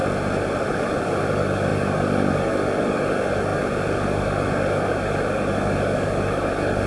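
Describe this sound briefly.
A steady low hum.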